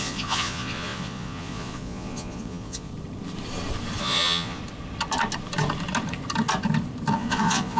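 Small metal clicks and ticks of screws and a screwdriver working the motherboard screws into their standoffs in a steel PC case, in a quick irregular run from about five seconds in.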